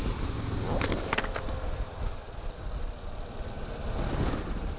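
Motorcycle on the move: wind buffeting the microphone over engine and road noise, with a few sharp clicks about a second in.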